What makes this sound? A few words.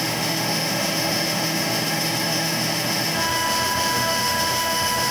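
milling machine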